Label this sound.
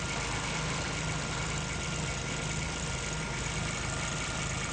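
trencher engine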